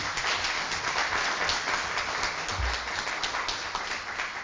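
Audience applauding: many hands clapping in a dense, steady patter that dies away at the very end.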